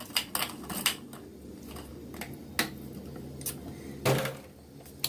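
Small objects being handled at a bathroom sink: a string of light clicks and knocks, such as a plastic top being fitted and items set down on the counter, with one louder knock about four seconds in.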